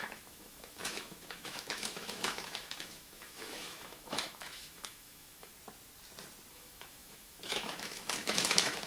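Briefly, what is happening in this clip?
Clear plastic bag crinkling as it is handled and opened, in irregular bursts with quieter gaps between them.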